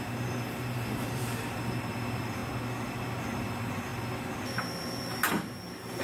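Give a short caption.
Kuraki KV-700 CNC vertical milling machine running a cut.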